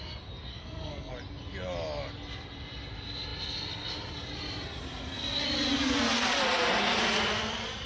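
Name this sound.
drone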